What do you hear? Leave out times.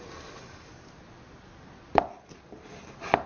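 A few sharp knocks.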